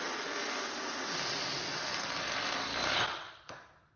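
Air rushing out through the neck of an inflated latex balloon as it deflates, a loud steady buzzing hiss that starts abruptly and dies away after about three and a half seconds as the balloon empties.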